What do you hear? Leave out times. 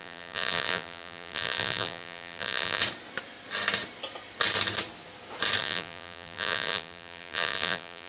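Stick (arc) welding on scrap steel.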